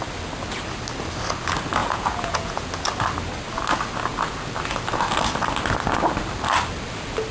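Plastic trading-card binder sleeves crinkling and clicking as the pages are handled: an irregular run of small crackles, the loudest one near the end.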